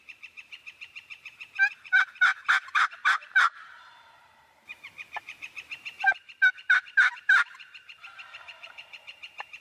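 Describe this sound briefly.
Turkey calls: four loud bursts of five or six sharp, rapid notes each, with a fainter fast, even trill running between them.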